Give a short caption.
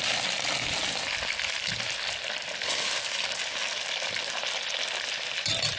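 Boneless chicken pieces sizzling steadily in hot oil in a stainless steel wok, with a few sharp clicks of metal tongs against the pan as the pieces are turned.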